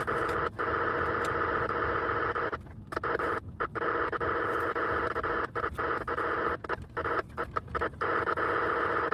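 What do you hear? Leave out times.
Scanner radio hiss: loud static with the squelch open, cutting out briefly again and again.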